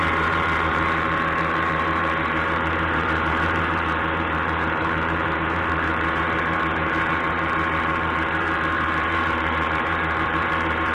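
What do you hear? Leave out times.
Paramotor engine and propeller running steadily in flight, a loud, even drone.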